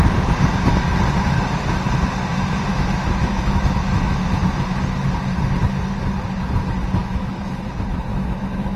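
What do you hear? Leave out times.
FS ALn 668 diesel railcar under way.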